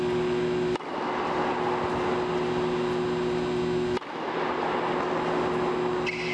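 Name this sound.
ventilation system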